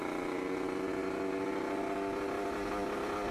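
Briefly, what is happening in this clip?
Two-stroke Kawasaki Ninja 150 motorcycle with an Aitech aftermarket exhaust, ridden under hard acceleration.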